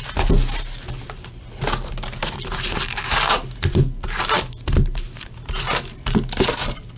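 Plastic shrink wrap being torn and crinkled off a cardboard trading-card box, then the box lid opened and its flaps handled, with a few sharp taps of cardboard.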